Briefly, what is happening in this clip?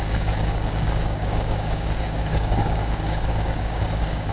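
Outboard motor of an inflatable coach boat running steadily at low speed as it follows a dinghy, with wind and water noise over it.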